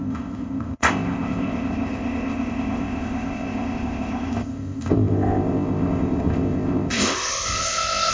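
Lathe running with a steady hum and a hiss of compressed air from a blow gun clearing swarf off a freshly cut thread. Then, about three-quarters of the way in, a hand-held belt file starts on the spinning chrome rod end: its whine rises quickly and then holds steady over a bright grinding hiss.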